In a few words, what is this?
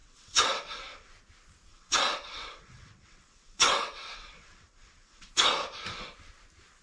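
breathing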